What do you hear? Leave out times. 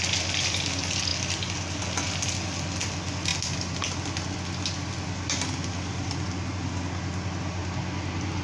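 Chicken wings deep-frying in oil in a wok.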